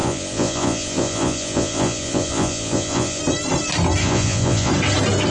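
Zanussi ZWF16070W1 washing machine drum turning slowly with a regular swish about three times a second as the load tumbles. About three and a half seconds in there is a click, and the motor begins to speed up, a low hum growing with a rising whine as the drum ramps toward spin.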